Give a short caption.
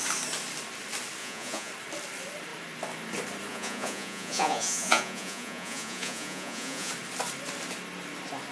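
Plastic wrapping rustling and crinkling as it is pulled off a cardboard box, with many small clicks and knocks of handling.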